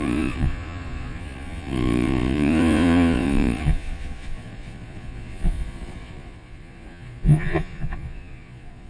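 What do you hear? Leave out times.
Dirt bike engine revving in short bursts that rise and fall as the bike picks its way over rocks and roots, with knocks and clatter as the wheels and chassis hit the ground.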